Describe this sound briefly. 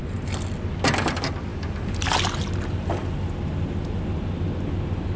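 A striped bass splashing at the water's surface beside the boat as it is landed by hand and released. Short splashes and knocks come again and again over a steady low rumble.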